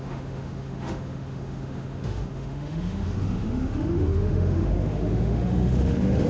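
Isuzu Erga city bus's four-cylinder diesel engine idling steadily, heard from inside the cabin. About two and a half seconds in, it revs up with a rising pitch and grows louder as the bus pulls away.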